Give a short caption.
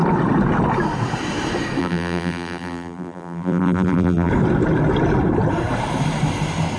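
Scuba diver's regulator breathing underwater.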